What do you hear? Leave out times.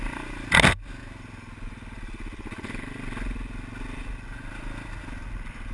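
Husaberg FE 390 four-stroke single-cylinder enduro bike engine revving up and down as it is ridden along a rough trail.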